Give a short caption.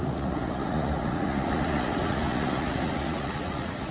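Ocean surf breaking and washing up a sandy beach.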